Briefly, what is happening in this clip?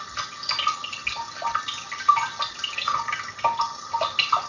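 Tabletop ceramic cascade fountain, water trickling from jar to jar in a continuous run of small irregular drips and plinks. Faint.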